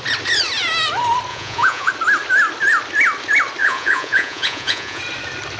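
Poksay hongkong (Chinese hwamei) singing: a falling whistle about half a second in, then a quick run of about a dozen short, slurred whistled notes, roughly four a second. A steady hiss of running water is underneath.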